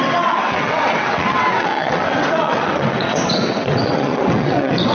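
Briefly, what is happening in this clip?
Basketball game sounds in a gym: the ball bouncing on the court, sneaker squeaks and players' and spectators' voices.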